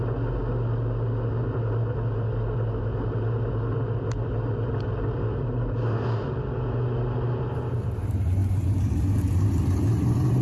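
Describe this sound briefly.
Pure Stock dirt-track race car engine running on the track, heard from inside the cockpit.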